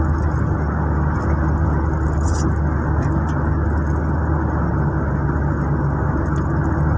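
Steady engine and tyre drone heard from inside the cabin of a moving car: a low, even hum with road noise and no change in pace.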